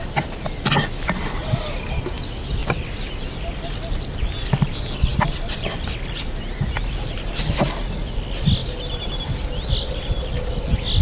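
Knife cutting vegetables on a wooden cutting board, the blade knocking against the board a few times at irregular intervals. Birds chirp faintly in the background.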